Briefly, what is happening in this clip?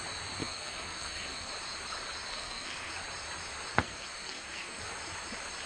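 Night chorus of crickets and other insects, a steady high trill.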